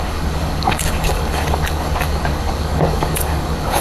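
Close-miked eating: a person biting and chewing soft, sauce-coated braised meat, with sharp wet mouth clicks and smacks, the clearest about a second in and near three seconds, over a low steady hum.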